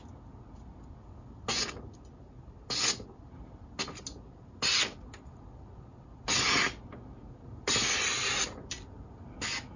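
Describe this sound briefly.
A freshly sharpened kitchen knife slicing through a sheet of paper to test its edge: about a dozen short, hissing cuts.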